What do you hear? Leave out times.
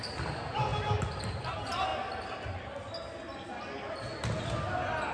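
Live sound of an indoor volleyball game in a large gym: players call out and shout, and the ball is struck and hits the floor, all echoing in the hall.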